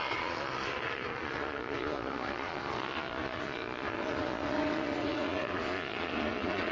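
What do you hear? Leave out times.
Classic racing motorcycles running hard around a road course, several engines at once, their pitch rising and falling as the bikes accelerate and pass.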